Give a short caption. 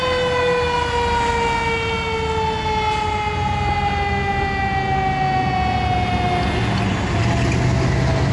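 Fire apparatus sirens.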